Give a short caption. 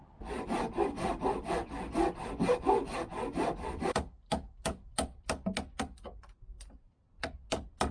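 Hand saw cutting through a roundwood pole.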